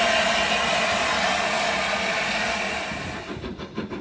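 LNER A4 Pacific steam locomotive 60009 blowing steam from its open cylinder drain cocks in a loud, steady hiss. About three and a half seconds in it gives way to a much quieter, faint rhythmic beat.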